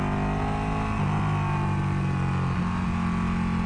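Sportbike engine running hard at speed, its note shifting pitch about a second in and again near three seconds, under steady wind noise.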